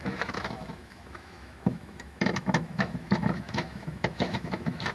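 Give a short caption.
Plastic refrigerator interior parts, a drawer and the vent cover, being handled and fitted by hand: irregular clicks, knocks and rattles, with short quieter pauses.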